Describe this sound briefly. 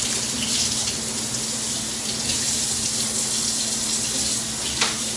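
Kitchen tap running steadily into a sink.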